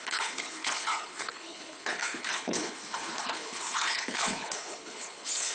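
Small dog scrabbling and rolling on a hardwood floor: irregular clicks and scuffs of claws and paws on the wood.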